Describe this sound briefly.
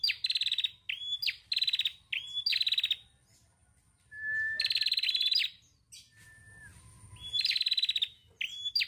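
Female tailorbird calling.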